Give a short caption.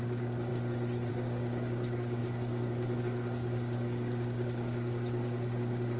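Grizzly G9972Z lathe running steadily with its chuck spinning: a constant motor and gear hum that holds one pitch throughout.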